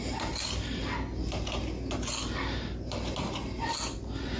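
A knife cutting a rolled log of cinnamon-roll dough into pieces, with a few faint, irregular knocks and clinks.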